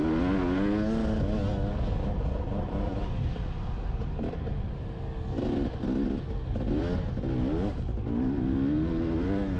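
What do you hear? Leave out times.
Dirt bike engine heard from on board the bike, revving up and falling back again and again as the rider accelerates, shifts gears and rolls off over the track's jumps.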